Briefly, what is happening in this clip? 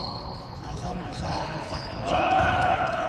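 Basketball bouncing on a hardwood court with shoe squeaks and players' shouts echoing in a large sports hall.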